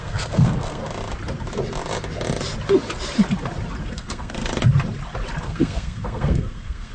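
Water slapping and gurgling against the hull of a drifting fishing boat: a handful of short, low knocks over a steady wash of sea and wind noise.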